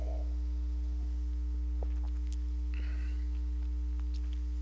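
Steady electrical mains hum, a low buzz with its overtones, running unchanged at a constant level, with a few faint clicks around the middle.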